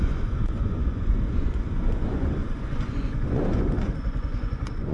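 Yamaha R15 V4's 155 cc single-cylinder engine running as the motorcycle rides slowly over a rough dirt street, heard from a rider-mounted camera with a deep, steady rumble.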